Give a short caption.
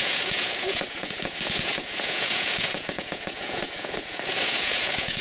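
Fireworks going off.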